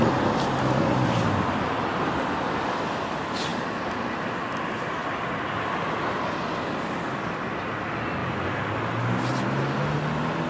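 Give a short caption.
Motor traffic passing along a road.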